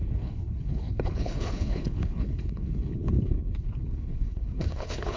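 Wind buffeting the camera microphone in a steady low rumble, with a few faint clicks.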